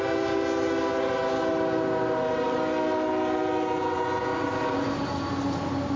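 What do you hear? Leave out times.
Approaching Union Pacific diesel freight train sounding its multi-chime air horn.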